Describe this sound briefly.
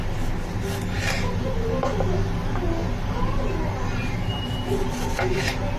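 Kitchen knife slicing a tomato on a wooden cutting board.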